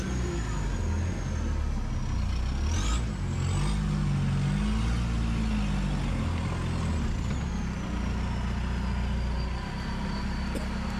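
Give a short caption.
Off-road 4x4's engine heard from inside the cab, running under load with the revs rising and falling as it crawls over rough ground. A high whine rises and falls along with the revs.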